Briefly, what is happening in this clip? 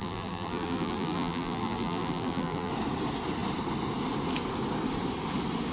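Water spilling over a low concrete weir into a creek pool.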